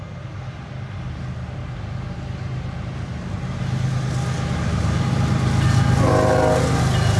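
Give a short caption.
Canadian National diesel freight locomotives approaching.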